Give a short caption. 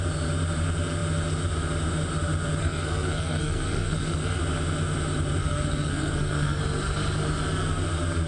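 Motors and propellers of a small camera-carrying drone in flight.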